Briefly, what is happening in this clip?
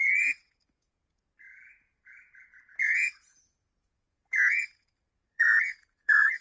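Tataupa tinamou singing.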